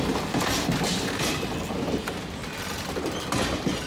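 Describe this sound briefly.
Train of blue passenger coaches rolling past as it pulls out of the station, wheels clacking irregularly over rail joints over a steady rumble of running gear.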